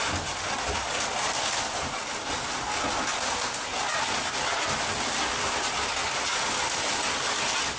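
Latex modelling balloons squeaking and rubbing against each other as they are twisted and wrapped together, in a string of short squeaks over continuous rubbery rustling.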